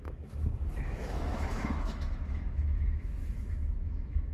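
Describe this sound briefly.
Steady low rumble of a car's engine and tyres heard from inside the cabin while driving.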